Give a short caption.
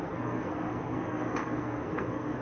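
Steady low hum and hiss of background noise, with a few faint clicks scattered through.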